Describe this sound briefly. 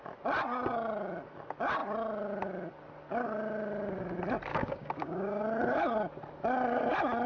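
A dog barking and howling over and over.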